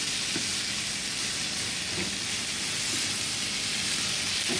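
Rice frying in oil with tomato, onion and green chile in a pan, sizzling steadily as a wooden spoon stirs through it.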